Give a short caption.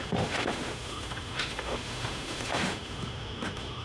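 Shovels scooping into a pile of wood chips and tossing them into a garden cart: a string of separate scrapes and rustling swishes of chips.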